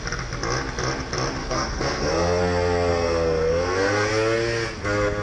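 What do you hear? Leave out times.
Gilera Runner SP scooter engine running under way in traffic.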